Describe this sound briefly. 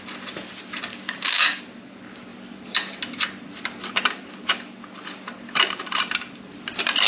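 Metal hand tools and bolts clinking and clicking at irregular intervals as the bracket bolts of a motorcycle engine guard are worked on by hand, over a faint steady hum.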